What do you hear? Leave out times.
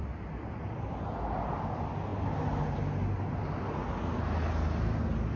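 Road traffic: several cars pass one after another on a city street, each a slow swell of tyre and engine noise over a steady low rumble.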